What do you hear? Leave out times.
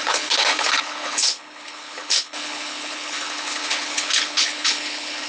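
Pneumatic brad nailer firing nails into small wooden pieces: sharp shots at irregular intervals, sometimes several in quick succession, over a faint steady hum.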